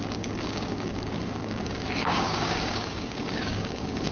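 Risotto simmering with a faint, steady sizzle in a stainless steel pot while a wooden spoon stirs through it. There is one sharp knock a little past two seconds in.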